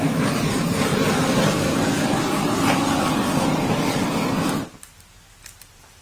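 Handheld gas torch flame hissing steadily as it is played over wet acrylic pour paint to pop air bubbles. It shuts off suddenly about five seconds in.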